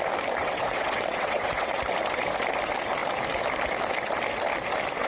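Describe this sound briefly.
Crowd applauding steadily, a long round of clapping that holds at one level throughout.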